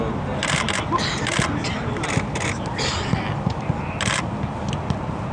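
Camera shutters firing in several short rapid bursts, with a few dull thuds of footballs being kicked and faint voices in the background.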